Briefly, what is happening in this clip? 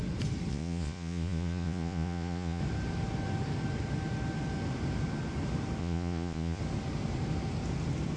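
Steady cabin noise of a Boeing 777 airliner.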